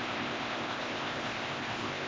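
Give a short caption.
A rocky woodland stream running over stones: a steady, even rush of water.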